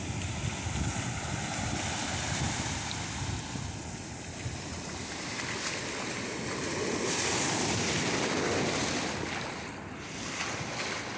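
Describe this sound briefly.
Ocean surf washing and breaking on a beach, with wind buffeting the microphone.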